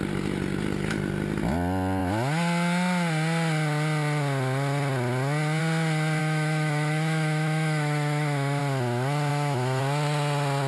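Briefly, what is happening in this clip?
Husqvarna T540xp top-handle two-stroke chainsaw revving at full throttle through long cuts, its pitch wavering under load, and dropping back to idle between them.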